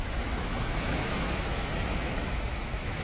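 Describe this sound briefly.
Small waves washing steadily onto a sandy Baltic Sea shore, with wind rumbling on the microphone.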